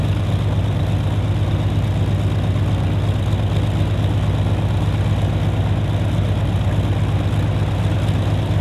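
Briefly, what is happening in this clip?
Hawker Sea Fury's big radial engine idling steadily on the ground, a deep even drone with its propeller turning over.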